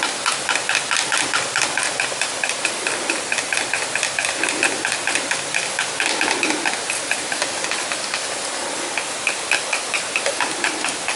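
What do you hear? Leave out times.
A stir stick ticking and scraping against the wall of a small plastic cup while acrylic paint is mixed in it.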